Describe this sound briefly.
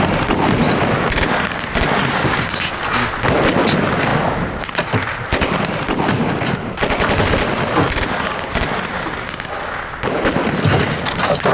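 Sustained gunfire, with shots coming in rapid bursts.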